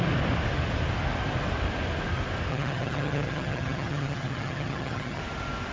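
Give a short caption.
Boeing 737-400's two CFM56-3 turbofan engines at takeoff power during the takeoff roll and climb-out.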